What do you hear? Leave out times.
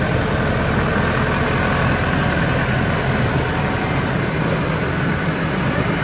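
Case IH Farmall 95C tractor's four-cylinder diesel engine running steadily as the front loader works a manure grapple, digging into and lifting a load of animal manure.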